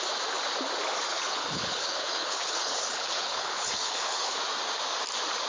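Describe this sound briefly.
Shallow river running steadily over a stony riffle, an even rushing hiss, with a few faint brief clicks.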